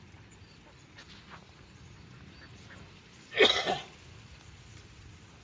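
A single harsh cough from a man, about three and a half seconds in, over faint outdoor background.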